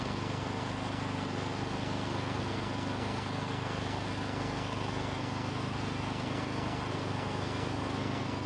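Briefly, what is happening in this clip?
Small single-cylinder engine of a brand-new Ariens Deluxe 28-inch two-stage snowblower running steadily on its first start.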